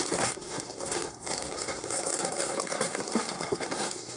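Plastic shopping bag and packaging rustling and crinkling as items are pulled out and handled, with a few sharper crackles near the start.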